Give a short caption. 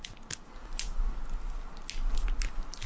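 Close-miked spoon drizzling melted chocolate over a cheesecake.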